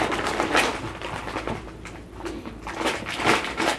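Plastic sweet packet crinkling and rustling as it is picked up and handled, in two stretches with a short lull between.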